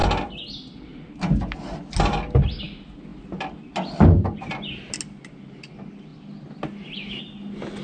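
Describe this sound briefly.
Metal knocks and clunks from the steel door and cooking grate of a Masterbuilt Sportsman Elite gas smoker being handled.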